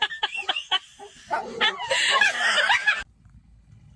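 A dog barking in quick, repeated barks, which cut off suddenly about three seconds in and leave only a faint low rumble.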